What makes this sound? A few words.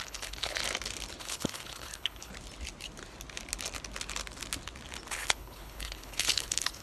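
plastic wrapper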